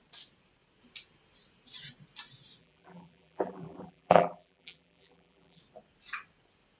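Scattered light clicks and rustles of handling, with one louder knock just after four seconds in.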